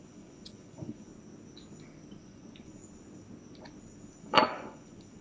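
Light taps and knocks as crushed eggshell is dropped by hand into a plastic bottle of vinegar, with one sharp, louder knock about four and a half seconds in. A steady high-pitched whine runs underneath.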